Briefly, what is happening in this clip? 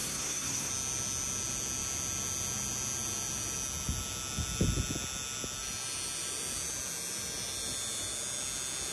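Electric tattoo machine buzzing steadily as the needle works on skin.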